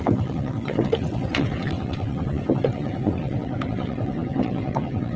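Steady low rumble of water and wind around a small wooden fishing boat, with scattered light knocks and taps as a handline is pulled in.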